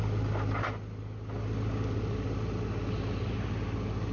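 Tractor engine running steadily while its hydraulic crane grapple sets a boulder in a shallow stream, with rushing water behind. About half a second in there is a short sharp noise, and the engine sound dips briefly.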